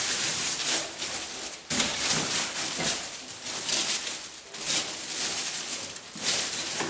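Crumpled aluminum foil crinkling and crackling as a foil-wrapped cardboard piece is pressed into a foil-lined cardboard box, in irregular rustles with a sharper crackle about one and a half seconds in.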